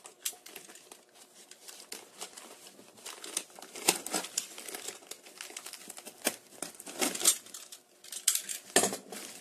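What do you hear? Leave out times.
Postal packaging being torn open and crumpled by hand: an irregular, continuous crackle of crinkling plastic and wrap.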